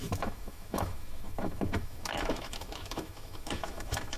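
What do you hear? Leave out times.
A handful of light, irregular clicks and taps as a bolt and washer are lined up by hand and pushed into a clip behind a plastic boot trim panel.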